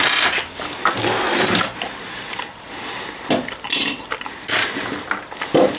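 Hands handling small plastic toy parts on a tabletop: a string of short rustles, clicks and knocks, the sharpest about three and a half, four and nearly five seconds in.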